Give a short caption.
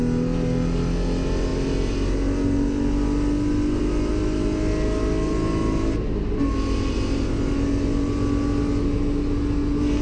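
GM LFX 3.6-litre V6 in a Mazda MX-5 at hard throttle, heard from inside the cabin: the revs climb steadily through the gears and drop sharply at each gearshift.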